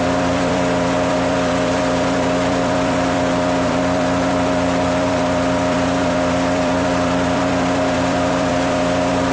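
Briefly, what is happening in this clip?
Garden wood chipper running steadily, a constant mechanical hum that holds the same pitch throughout with no change in load.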